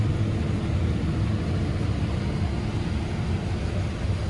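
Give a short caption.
Combine harvester cutting corn, heard from inside the cab: a loud, steady machine drone with a held hum.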